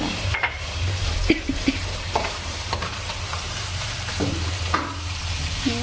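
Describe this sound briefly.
Black-chickpea chhole sizzling in a frying pan over a gas flame, a steady hiss, with a few scrapes and knocks of the spoon as it is served out into a glass bowl.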